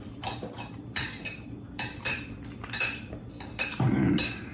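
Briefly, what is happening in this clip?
Knife and fork clinking and scraping against a dinner plate in irregular, separate strikes as food is cut and eaten.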